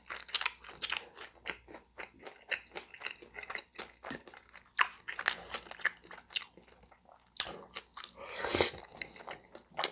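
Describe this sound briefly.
A person chewing and crunching food close to the microphone, with many short, sharp crunches throughout.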